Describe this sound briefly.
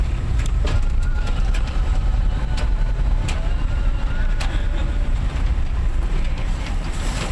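A car driving up a ferry's ribbed steel loading ramp: a loud, steady low rumble with scattered sharp knocks and clanks.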